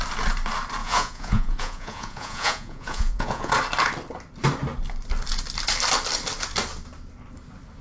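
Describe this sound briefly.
Cardboard retail box of Upper Deck hockey cards being torn open and its card packs pulled out and ripped open: irregular tearing and crinkling of cardboard and pack wrappers, in several bursts.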